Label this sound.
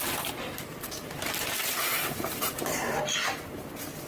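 spaghetti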